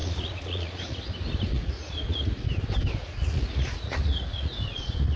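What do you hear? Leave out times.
Small birds chirping in quick, short notes over a low background rumble.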